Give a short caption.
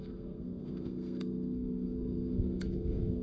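A boat motor humming steadily at a low pitch, with wind rumbling on the microphone and a few light clicks.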